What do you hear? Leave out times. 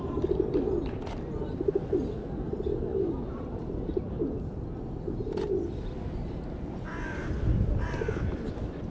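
A bird's low cooing, repeated again and again, over a steady background hum.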